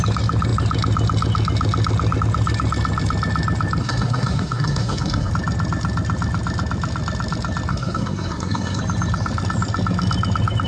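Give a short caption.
A 1920s Kyko hot air (Stirling) engine utility motor, made by The Model Engineering Co., running steadily with a fast, even mechanical clatter from its piston and flywheel drive.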